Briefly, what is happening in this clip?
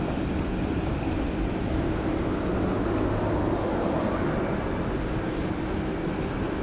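Busy road traffic: a continuous rumble of passing cars and buses and road noise.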